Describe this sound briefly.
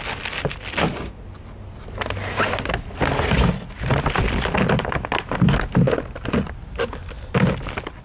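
Clear plastic packaging crinkling and rustling as a new motorcycle handlebar is pulled from its bag and box. Irregular clicks and knocks come from handling it.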